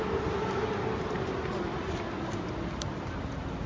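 Street traffic: a passing vehicle's engine with a steady low rumble, its tone slowly falling in pitch, and a few faint clicks.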